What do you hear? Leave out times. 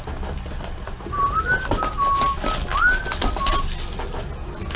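Cardboard boxes of trading cards being slid, picked up and knocked on a table.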